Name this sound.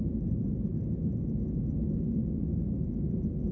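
jet engine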